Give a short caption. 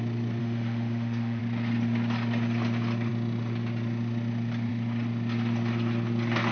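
1909 Hoover Model O electric suction sweeper running steadily, its motor giving a loud, even hum, as it is pushed over a rug.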